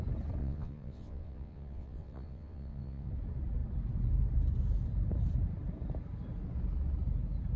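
Low, steady rumble of engines and traffic heard from inside a car's cabin as it creeps along in a traffic jam, growing a little louder midway, with a few faint clicks.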